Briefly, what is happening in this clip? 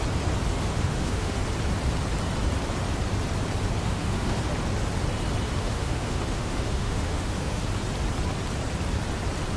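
Steady, even rainfall in a thunderstorm, with a faint low rumble now and then.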